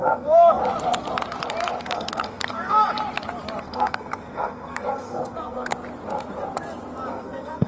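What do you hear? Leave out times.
Outdoor football match sounds.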